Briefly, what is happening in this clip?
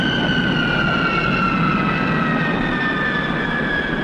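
Boeing KC-135A jet tanker's Pratt & Whitney turbojets whining during landing and rollout, over a steady rush of jet noise.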